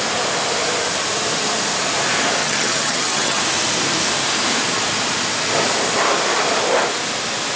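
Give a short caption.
Pressure washer spraying water over a car's engine bay.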